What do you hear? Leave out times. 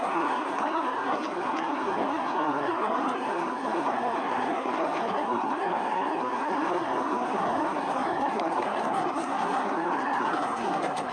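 Miniature live-steam locomotive running along its track, a steady rushing mix of exhaust and wheels on rail.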